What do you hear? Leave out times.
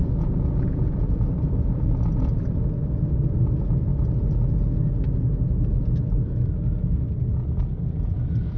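Steady road and engine rumble heard inside the cabin of a car cruising on a paved highway.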